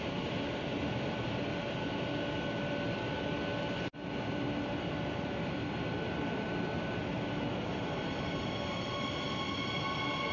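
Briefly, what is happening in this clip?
CAF S8000 Madrid Metro train pulling into an underground station and standing at the platform: a steady mechanical rumble with several steady whining tones, and a faint wheel squeal.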